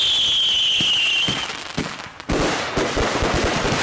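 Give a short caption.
Daylight fireworks.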